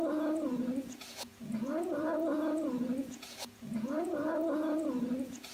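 Long-haired ginger cat growling over its food bowl: a wavering, rising-and-falling growl on each breath, repeating about every two seconds with short pauses between.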